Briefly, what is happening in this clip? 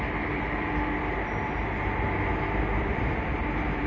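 Freight train of BCNA covered wagons hauled by a WAG7 electric locomotive rolling past on the rails.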